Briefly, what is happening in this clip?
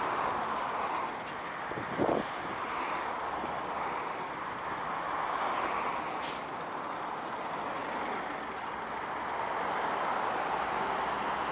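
Scania OmniLink city bus pulling away from a stop amid steady road traffic.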